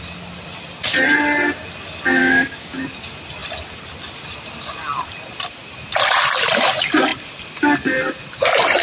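Water splashing and sloshing as a person wades among submerged tree limbs, in a few bursts over the second half, the loudest about two-thirds of the way through.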